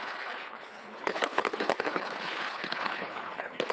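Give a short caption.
Fireworks display.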